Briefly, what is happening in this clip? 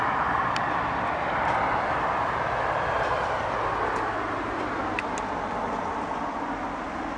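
A freight train of log-loaded wagons running away along the track.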